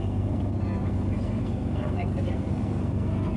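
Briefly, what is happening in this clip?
River boat's engine running steadily with a constant low drone, under the chatter of passengers' voices.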